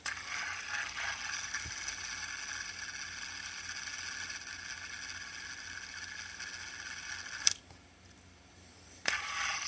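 Handheld fidget spinner whirring steadily on its bearing after a flick, stopped with a sharp click about seven and a half seconds in. Shortly before the end it is spun up again.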